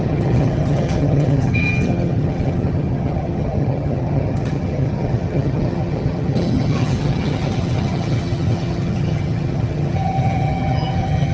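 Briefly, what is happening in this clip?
Scania K230UB single-deck city bus running, heard from inside the cabin: a steady low engine drone.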